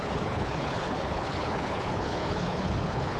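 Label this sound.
fireworks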